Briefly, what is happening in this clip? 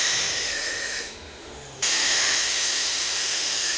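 A foam cannon sprays a steady hissing jet of soap foam onto car paint.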